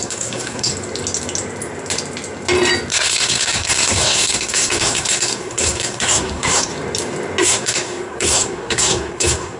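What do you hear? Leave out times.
Chopped onions, tomatoes and curry leaves dropped into hot oil in a clay pot, sizzling loudly as they hit.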